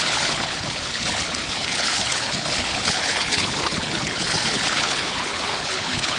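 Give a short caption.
Wind buffeting the microphone over a steady rush of choppy lake water.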